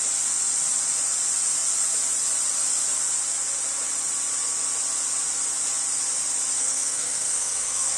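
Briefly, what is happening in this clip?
Sculpfun diode laser engraver running a cutting job: a steady high-pitched hiss and hum from the machine, with faint steady whining tones as the stepper motors drive the laser head slowly across the workpiece.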